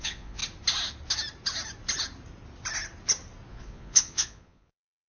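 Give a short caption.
European hamster (Cricetus cricetus) giving quick, irregular series of short, sharp, high-pitched squeaks and chirps over a faint low background.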